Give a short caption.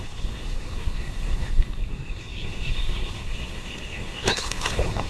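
Birds calling in clusters of quick, high chirping notes over a steady low rumble.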